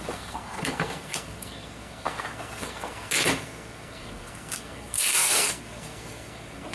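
Cloth and scissors being handled on a wooden table while a strip of homespun fabric is worked into a bow: three short, loud rasps, one just after the start, one about three seconds in and a longer one about five seconds in, with a few light clicks between.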